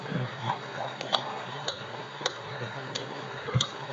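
Close-miked eating sounds: chewing roti and arbi (taro) curry with sharp mouth clicks about every half second and soft wet squishes, over a steady background hiss.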